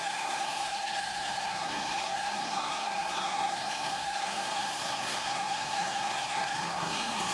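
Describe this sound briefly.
Feed pellet mill running steadily under load, a continuous mechanical drone with a steady high whine over it.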